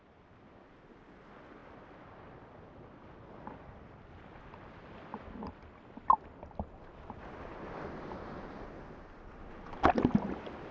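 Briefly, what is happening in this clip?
Sea water lapping and sloshing at the surface beside an inflatable boat, fading in from silence and building to a steady wash. A few small knocks and splashes.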